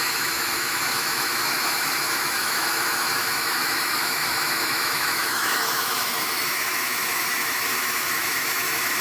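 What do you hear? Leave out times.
SuperFlow flowbench drawing air through a cylinder head port: a loud, steady rush of air with a thin whistle-like tone.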